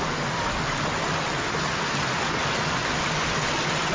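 Water running steadily down a channel in the travertine terraces, an even rushing hiss.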